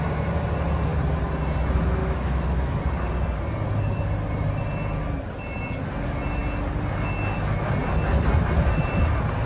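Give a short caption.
Tractor-trailer's diesel engine running under load as the rig backs its trailer up a slope in heavy rain.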